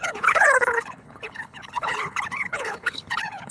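A person making high-pitched, wordless squealing noises: one long falling squeal, then shorter broken ones.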